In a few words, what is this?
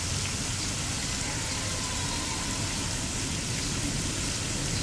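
ambient noise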